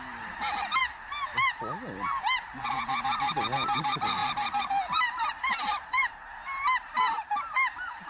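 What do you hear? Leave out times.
A huge flock of snow geese calling: a steady blur of distant honking.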